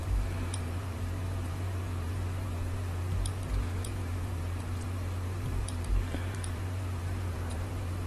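Computer mouse button clicking, about a dozen short, scattered clicks, some in quick pairs, as the clone tool is dabbed along a repair. A steady low hum runs underneath.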